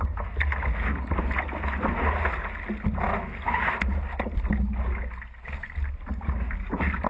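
Water splashing and lapping as hands paddle a windsurf board across calm water, heard close to the water surface, in irregular strokes over a steady low rumble.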